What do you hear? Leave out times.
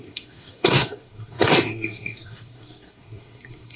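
Close-up eating sounds of a person chewing a handful of rice and fish, with faint scattered clicks of lip smacks.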